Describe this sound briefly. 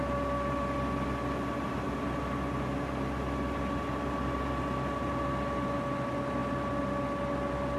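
1993 Sanden 851 six-colour web press running: a steady mechanical drone with a constant whine on top.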